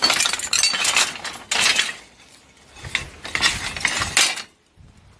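Rusted scrap iron, coil springs, steel wire rope and flat bar, clinking and rattling as a gloved hand shifts pieces around in the pile. The noise comes in several separate bursts, about four, with short lulls between them.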